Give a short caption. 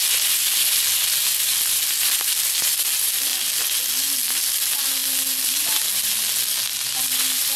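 Beef steak searing in a hot skillet beside asparagus and mushrooms.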